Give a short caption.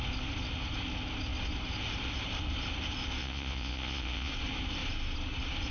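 BMW motorcycle riding at road speed.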